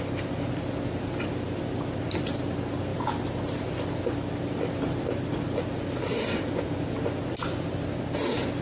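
A person eating with her fingers from a plate: quiet chewing and mouth smacks with a few soft clicks, and two slightly longer, louder squishy sounds about two-thirds of the way through and near the end.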